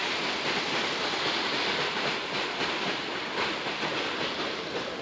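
Lybid river in flood after heavy rain: swollen brown water rushing and churning through its concrete channel and under a low bridge, overflowing its concrete banks. The rush is loud and steady.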